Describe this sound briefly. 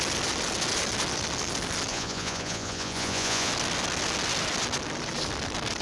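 Powerboats running side by side at high speed, one of them a Cigarette 38 Top Gun offshore boat: a steady engine drone under the rush of water and spray, with heavy wind noise on the microphone.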